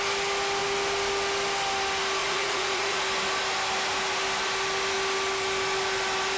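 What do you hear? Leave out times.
Router running at full speed while its bit surfaces a board, taking a shallow pass of about 1/16 to 1/8 inch: a steady high whine over a hiss of cutting, the pitch shifting a little now and then.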